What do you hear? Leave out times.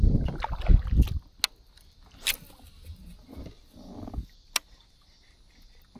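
Handling noise aboard a kayak.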